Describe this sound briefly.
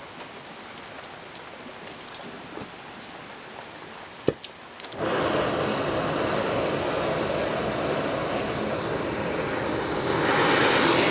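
Oxy-acetylene cutting torch.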